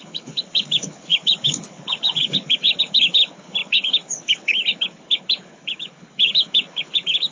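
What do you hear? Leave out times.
Newly hatched mallard ducklings peeping under the brooding hen.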